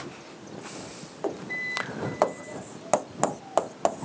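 Scattered sharp taps and knocks of a stylus and hand on an interactive whiteboard's touchscreen as a new page is opened and writing begins, with a brief steady high beep about two seconds in.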